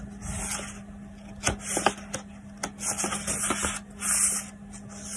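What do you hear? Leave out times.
Stiff paper pages of a handmade journal rustling and sliding as they are turned by hand, faint soft swishes with a few light taps.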